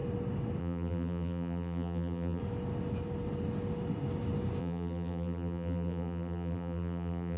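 Airliner cabin noise heard from a window seat on the landing approach: a steady, even rushing roar of the jet engines and airflow, with a steady droning tone running through it.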